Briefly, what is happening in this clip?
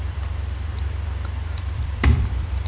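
Computer mouse clicking a few times as elements are selected and dragged.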